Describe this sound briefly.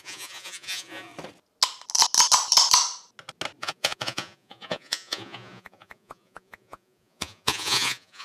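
Close-miked kitchen sounds in quick succession: food crackling and sizzling in hot oil.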